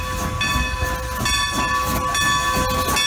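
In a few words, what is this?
steam locomotive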